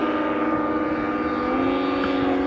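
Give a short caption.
Radio-controlled Extra 260 aerobatic model plane flying overhead, driven by its ZDZ 180 two-stroke petrol engine and propeller. The engine's note shifts up and down in pitch several times as the throttle changes.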